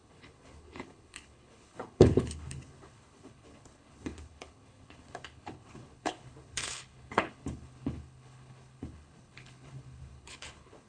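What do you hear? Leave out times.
Irregular clicks, taps and knocks of plastic and metal parts as a Lexmark MS510-series drum unit is handled and taken apart on a desk.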